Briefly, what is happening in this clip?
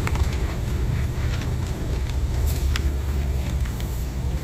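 Cats crunching dry kibble from a bowl.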